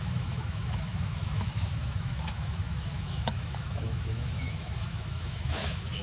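Outdoor ambience: a steady low rumble with faint, short, high chirps and a few soft clicks, and a brief swish about five and a half seconds in.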